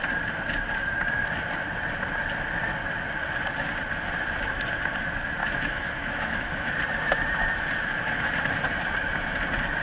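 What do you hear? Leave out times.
Wheeled dog-sled rig rolling over a dirt trail behind a running husky team.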